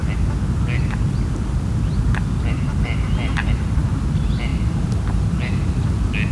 Most of the sound are by a family of Gadwall ducks, including the high squeak. It is a moorhen pattering across the lake surface and later splashes are a great crested grebe diving underwater. A heron looks on silently. The heavy bass in this recording comes from an industrial area some distance away.
Deutschland, 15 September 2021